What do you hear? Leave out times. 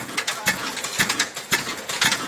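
Old 16 hp single-cylinder flywheel diesel engine ('black engine') running steadily, a constant rhythm of evenly spaced exhaust knocks.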